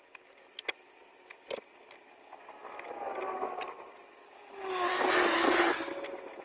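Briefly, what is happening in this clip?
Small clicks and rustles of insulated wires and connectors being handled.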